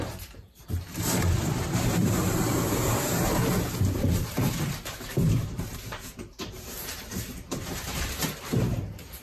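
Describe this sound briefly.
A large cardboard shipping carton being worked off a washing machine: irregular knocks, thumps and cardboard rustling, with a longer stretch of scraping as the box slides up and off.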